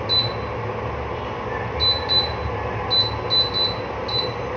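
BLAKK induction cooker's touch control panel beeping at each key press: about seven short, high beeps in irregular succession. Under them runs the steady hum of the running cooker, which is plainly noisy.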